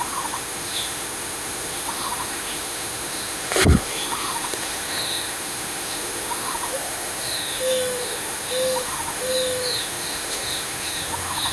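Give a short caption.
Birds calling.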